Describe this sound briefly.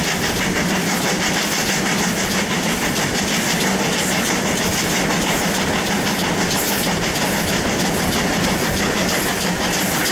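Steam-hauled passenger train running along the line, heard from an open carriage window: the steady rumble of the coaches' wheels on the rails, with a faint regular beat throughout.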